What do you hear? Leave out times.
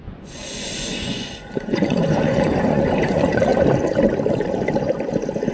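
Scuba diver breathing through a regulator underwater.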